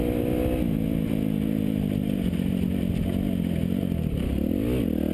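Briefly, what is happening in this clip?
Motocross bike engine heard from a camera mounted on the bike, revving hard and easing off over and over as the rider goes through the gears around the track.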